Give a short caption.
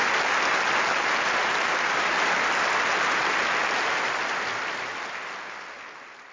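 Audience applauding in a concert hall, starting at once, holding steady.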